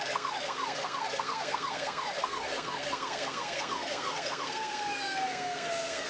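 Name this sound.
siren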